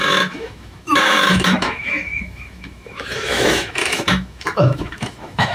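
A person breathing hard through the mouth in pain, with sharp hissing breaths and a brief groan, his mouth burning from extreme sour candy.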